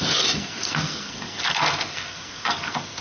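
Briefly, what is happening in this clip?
Scattered clicks, knocks and light rattles of a stereo receiver's sheet-metal chassis and internal parts being handled while a ribbon cable is pulled free, about half a dozen separate knocks.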